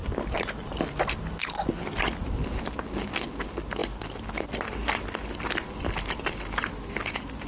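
Close-miked mouth sounds of a person chewing a baked sushi roll: irregular wet clicks and small crunches throughout.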